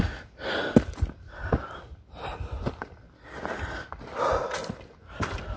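A person climbing stone steps, breathing hard in and out about once a second, with footfalls landing on the steps.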